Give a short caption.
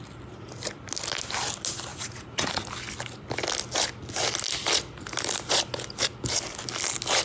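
Glossy slime being squeezed, stretched and poked by fingers, giving irregular wet clicks and pops, busiest in several short flurries.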